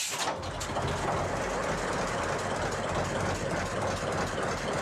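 Six-cylinder Baudouin slow-running diesel engine starting on compressed air: a brief sharp hiss of starting air, then the engine catches and keeps running with a steady, loud, low throb.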